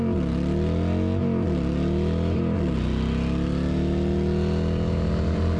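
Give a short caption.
Touring motorcycle engines doing a burnout.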